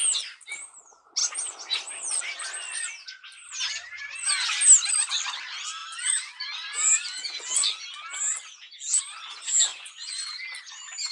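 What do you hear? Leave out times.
A flock of European starlings calling at a feeder: a dense, overlapping chatter of short squeaks, whistles and harsh squawks.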